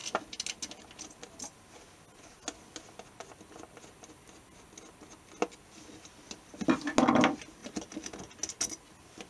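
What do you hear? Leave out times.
Screwdriver backing out the pivot screws of a Strat-style tremolo bridge: scattered small metallic clicks and scratches of the tool and screws on the bridge plate.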